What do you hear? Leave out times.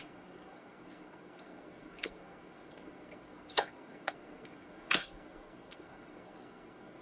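Glossy Panini Prizm basketball cards handled in the hands: about six short, sharp clicks and snaps scattered through the pause as cards are slid off the top of the stack and flicked over, over a faint room hum.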